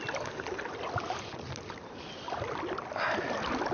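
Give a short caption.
River water flowing close at hand, with irregular small splashes and sloshes.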